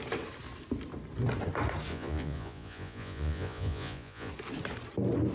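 Craft handling noise: a clear plastic bag crinkling and light taps and rustles against a cardboard box, with a short louder burst of handling noise near the end.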